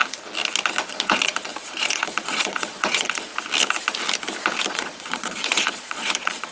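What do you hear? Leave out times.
Screwdriver turning the bottom mounting screw of a self-contained mobile home light switch to draw its mounting tab up, with a run of small irregular clicks and scrapes.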